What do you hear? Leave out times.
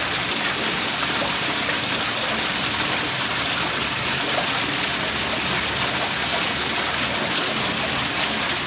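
Water pouring steadily from a wall outlet into a pool, an even, unbroken splashing.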